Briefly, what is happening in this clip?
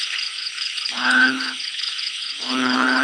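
Male truncate-snouted burrowing frogs (Glyphoglossus molossos) calling in a chorus.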